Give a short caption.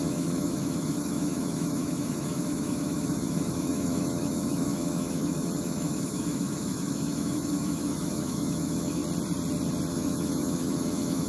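Medical aircraft's engines running steadily on the ground ahead of takeoff: a constant engine hum with several steady tones and no change in pitch.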